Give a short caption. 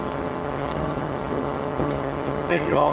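Steady electrical mains hum with a buzzy stack of overtones.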